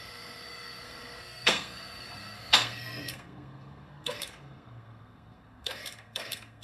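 QuickJack 5000TL's electric hydraulic pump running with a steady whine while the lift raises a car. Two loud sharp clicks come about one and a half and two and a half seconds in, the whine stops soon after, and a few lighter clicks follow near the end.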